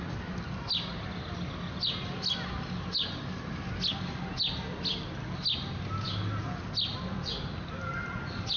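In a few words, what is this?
animal call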